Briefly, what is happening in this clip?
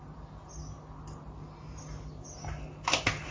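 Spice jar and teaspoon being handled at a countertop: mostly quiet with a low steady hum.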